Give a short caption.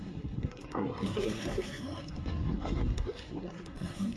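Choppy sea water slapping and knocking against a small aluminium boat's hull, with wind on the microphone and irregular knocks as a spinning rod and reel are worked for jigging.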